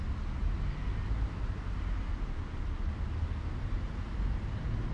Kamogawa river, Kyoto - river flow, ambience